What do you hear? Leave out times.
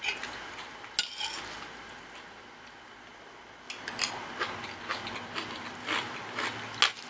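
A fork and fingers tossing a leafy salad on a metal tray. Irregular clinks and scrapes of the fork against metal and foil.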